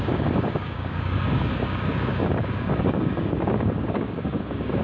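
Motorcycle riding over a rough cobblestone track: the engine runs steadily under a constant clatter of rattles and jolts from the stones, with wind buffeting the microphone.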